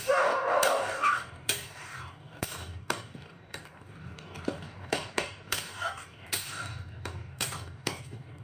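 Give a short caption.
A flat spatula pressing and mashing cooked tomatoes and jaggery in an aluminium kadhai, knocking and tapping against the metal pan many times at an uneven pace.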